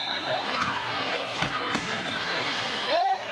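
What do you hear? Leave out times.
Basketball dribbled and bouncing on a hardwood gym floor, several bounces at uneven intervals, among the voices of players and spectators.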